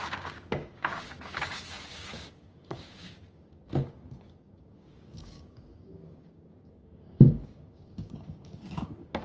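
Sheet of paper rustling as it is spread out over a tabletop, then a few knocks on the table. The loudest is a thud about seven and a half seconds in as a glass wine bottle is set down.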